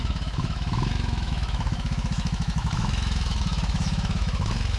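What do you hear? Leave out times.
Twinshock trials motorcycle's single-cylinder engine running at low revs.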